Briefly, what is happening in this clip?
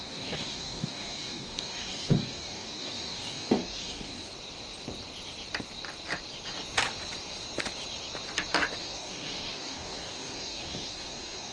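Crickets chirping steadily in the night.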